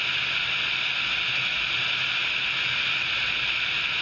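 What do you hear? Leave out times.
Steady in-flight noise of an HH-60 Pave Hawk helicopter's twin turboshaft engines and rotors, picked up by a camera mounted outside the fuselage: an unchanging rushing hiss with a faint steady whine and a low hum beneath it.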